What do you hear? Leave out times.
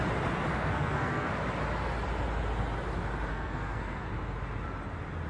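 Street traffic: cars driving past on a city road, a steady rush of engine and tyre noise.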